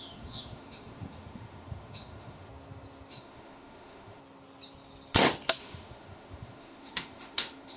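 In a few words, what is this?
air rifle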